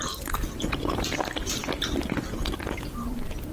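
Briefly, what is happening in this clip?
A person chewing khichdi with many small wet mouth clicks, while her fingers mix and scoop the soft rice and lentils on a steel plate.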